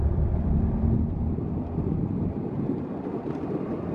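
Converted-bus motorhome driving on the highway: a steady low drone of engine and road noise, with wind rushing over the microphone.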